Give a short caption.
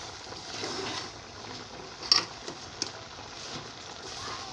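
Steel spoon scraping and knocking against the inside of a steel pot in irregular strokes while stirring roasted sesame seeds into thick jaggery syrup.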